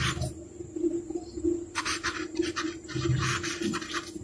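Felt-tip marker scratching on paper, writing out a word in a run of short, faint strokes.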